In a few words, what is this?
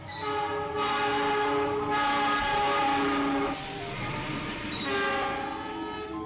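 train horn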